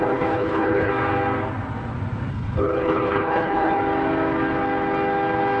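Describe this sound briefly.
CSX freight locomotive's air horn sounding a series of steady chord blasts: two long, one short, one long.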